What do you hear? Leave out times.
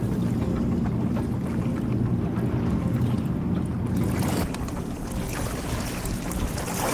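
Wind buffeting the microphone: a steady low rumble, with a few brief higher swishes.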